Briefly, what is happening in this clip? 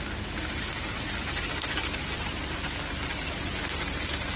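Bluegill fillets sizzling in a small pot on a camp stove: a steady frying hiss with scattered sharp pops.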